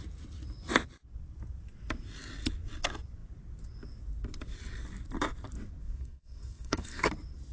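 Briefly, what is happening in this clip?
Objects being handled and set down: irregular clicks, knocks, rattles and scrapes, over a low rumble of wind on the microphone.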